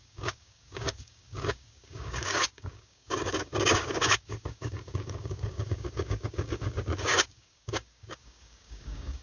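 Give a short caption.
Zebra G flex calligraphy nib in a fountain pen scratching across paper as it writes. A continuous stretch of writing comes first.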